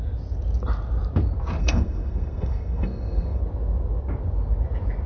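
Dark fabric curtain in a camper van being pulled back from a side window: a few soft rustles and light knocks, most of them about one to two seconds in, over a steady low rumble.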